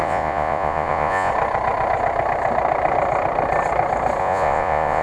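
GAZ-66 army truck's engine running steadily at low speed as the truck crawls down a muddy slope.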